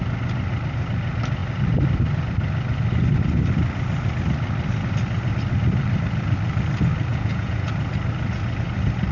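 Diesel engine idling steadily, with a few dull thuds around two and three seconds in from a hoe digging the soil around a stuck truck's wheel.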